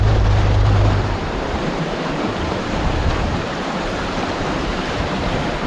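Steady outdoor rushing noise, with a low steady hum underneath that cuts off about one and a half seconds in.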